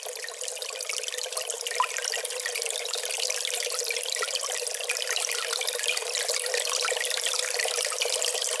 Eastman Hall, Ithaca, NY, USA - Water Under the Bridge
Gentle stream recorded with two omnidirectional mics positioned on either side of the stream and hard panned to the left and right.
New York, United States, 17 February 2021